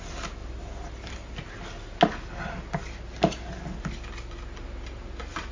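Black cardstock flaps being handled and pressed down on a craft mat: light paper rustling with about five sharp taps and clicks, the loudest a little over one and a half seconds in, over a low steady hum.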